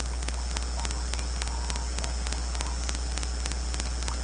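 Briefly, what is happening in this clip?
Steady low electrical hum under a constant hiss and fine crackle, the noise floor of an open microphone with no one speaking.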